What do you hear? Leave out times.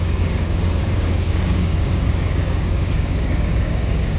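Heavy diesel truck engine idling close by, a steady low rumble.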